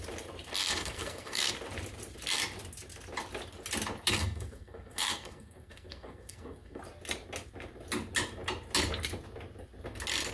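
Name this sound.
hand tool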